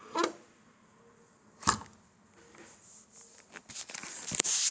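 Handling noises of a hand on a car's painted body panel: a sharp knock about two seconds in, then a rustling, scraping patch with a couple of clicks near the end.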